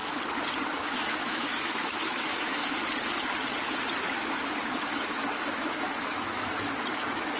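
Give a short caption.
Steady rush of water pouring out of culvert pipes into a small stream.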